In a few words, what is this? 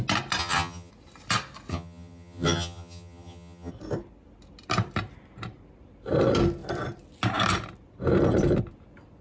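meat grinder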